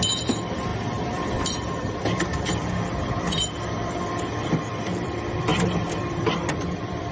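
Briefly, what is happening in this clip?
TCM Baler hydraulic metal-chip briquetting press running, with the steady hum of its hydraulic power unit and pump.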